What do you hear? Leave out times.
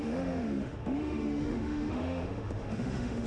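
Husqvarna TX 300 two-stroke enduro motorcycle engine under constantly changing throttle.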